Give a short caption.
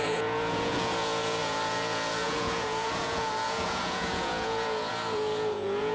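Car engine held at high revs in a burnout, a steady high note throughout.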